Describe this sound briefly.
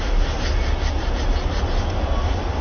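Rubbing and rustling as a throttle body is wiped with a tissue and handled in clear plastic.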